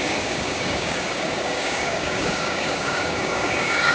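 Jet airliner engines running, a steady rumble with a thin high whine that grows a little stronger near the end.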